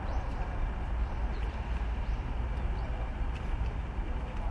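Steady outdoor background noise, mostly a low rumble, with faint distant sounds above it.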